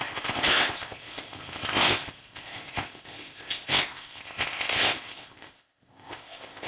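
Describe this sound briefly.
Newspaper and glossy advertising flyers being torn by hand into strips.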